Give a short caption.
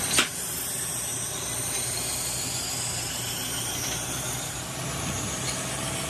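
Workshop machine running steadily with a low hum.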